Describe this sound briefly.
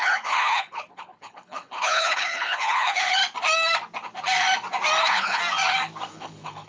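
Flock of chickens, roosters among them, cackling and squawking in alarm as frightened birds do: dense bursts of calls, often overlapping, broken by short pauses.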